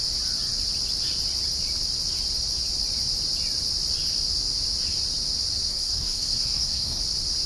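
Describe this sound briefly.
Steady, high-pitched trilling of a chorus of insects, with faint scattered bird calls.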